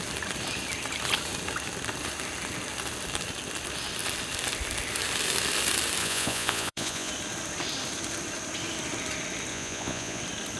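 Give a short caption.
Whole fish on a bamboo skewer sizzling and crackling over glowing wood embers.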